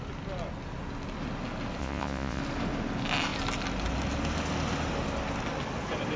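Steady outdoor vehicle and traffic noise, with a low engine hum through the middle and a short hiss about three seconds in.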